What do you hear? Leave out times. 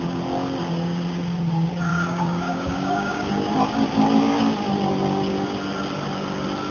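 Alfa Romeo Giulia Super's freshly rebuilt racing twin-cam four-cylinder engine, heard from inside the cabin, revving up and dropping back again and again, with short dips in level where the throttle is lifted or a gear is changed.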